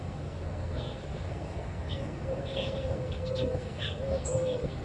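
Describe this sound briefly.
Birds chirping in many short, high notes, with a lower call repeating in short notes underneath, over a steady low background rumble.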